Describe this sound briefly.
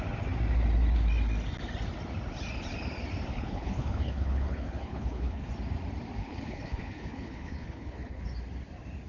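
Street traffic: motor vehicles running past.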